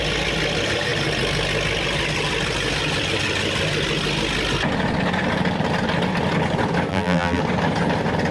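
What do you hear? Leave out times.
Performance powerboat engines idling through their exhausts, one boat after another, the engine note changing abruptly at each cut from boat to boat.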